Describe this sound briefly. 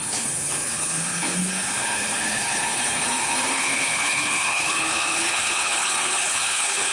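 A CNC router spindle starts after a short thump and spins up.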